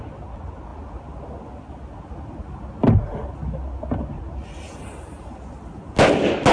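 Powerful firecrackers exploding: a loud bang about three seconds in, a smaller one a second later, then two loud bangs half a second apart near the end, each trailing off briefly.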